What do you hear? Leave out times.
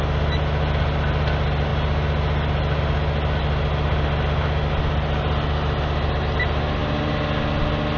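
Air conditioner outdoor unit running: a steady, even hum from the compressor and condenser fan.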